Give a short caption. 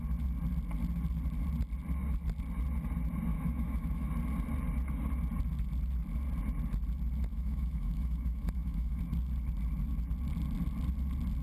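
Steady low rumble of wind buffeting a bike-mounted GoPro's microphone, mixed with tyre and road noise from a bicycle rolling along at riding speed.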